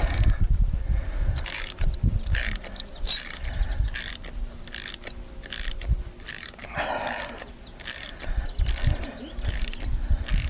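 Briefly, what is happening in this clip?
Repeated ratchet-like clicking from a hand tool fixing a mounting bracket to a wall, in runs with short breaks, with a few short scraping rasps between them.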